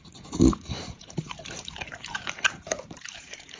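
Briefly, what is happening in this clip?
A dog eating raw meat from a hand: irregular wet chewing, biting and lip-licking sounds.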